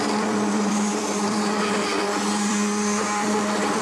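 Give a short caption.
Electric hand-held stick blender puréeing cooked pumpkin in a metal pot. It runs briefly and stops.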